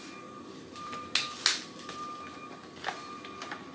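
A few light plastic clicks and taps as a toddler's plastic plate is handled and set onto a plastic high-chair tray, over a faint steady room hum.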